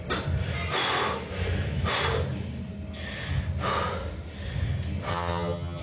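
A man's hard, breathy exhalations, about half a dozen spaced bursts, from the strain of holding flexed bodybuilding poses. A low steady hum runs underneath.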